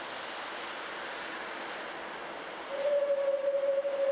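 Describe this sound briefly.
Steam locomotive 433.002 approaching with its train, a steady rush of exhaust and steam.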